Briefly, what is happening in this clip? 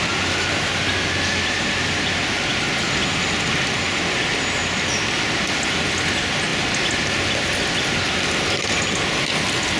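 Outdoor field ambience: a steady hiss with a scatter of sharp clicks and ticks from cyclocross bikes on wet grass.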